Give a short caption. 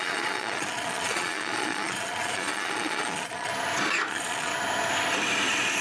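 DIY CNC milling machine drilling a 7.7 mm pilot hole into a steel plate, to be reamed to 8H7. The spindle runs steadily under a cutting noise that swells and eases unevenly.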